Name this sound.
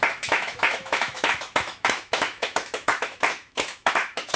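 clapping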